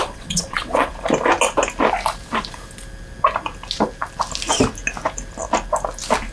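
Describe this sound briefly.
Close-miked eating sounds of soy-sauce-marinated raw lobster.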